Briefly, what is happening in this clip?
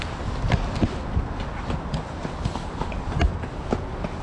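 Fabric and a backpack rustling and rubbing against the microphone as the camera is handled, over a low rumble. There are scattered sharp knocks.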